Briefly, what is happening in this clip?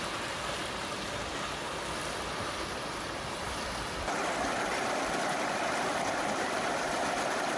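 Shallow, stony river rushing steadily, with splashing as a rattan tray of pineapples is rinsed in the current.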